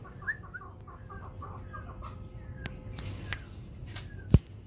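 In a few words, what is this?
animal chirps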